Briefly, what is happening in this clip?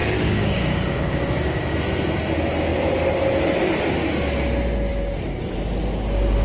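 Road traffic going past, motorcycles and cars.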